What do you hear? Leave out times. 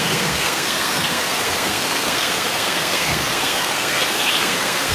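Forest ambience: a steady, even hiss.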